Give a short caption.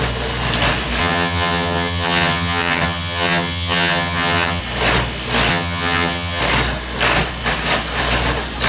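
An 80-year-old copying machine hollowing the inside of a wooden clog from fresh poplar: a steady motor hum with the cutter clattering rapidly through the wood.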